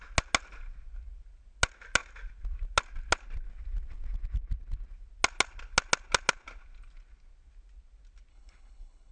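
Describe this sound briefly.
ZEV ISI Speedgun pistol fired in rapid strings of two to six shots, about twenty in all, with steel plate targets ringing after the hits.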